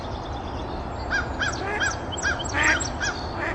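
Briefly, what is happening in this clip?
Mallard hen quacking.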